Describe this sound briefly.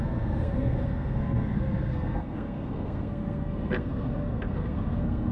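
Cabin noise of a Tohoku Shinkansen train at speed: a steady low rumble and rush.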